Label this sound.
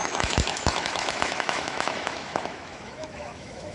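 firecracker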